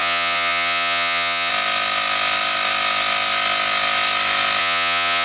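Cordless handheld tire inflator's compressor running steadily as it pumps up a car tire, the pressure climbing through about 36 PSI toward its preset 40 PSI cut-off.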